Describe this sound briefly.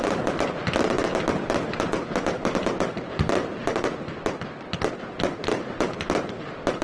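Wolff Vuurwerk "Blue Night Fire" F2 compound firework battery firing.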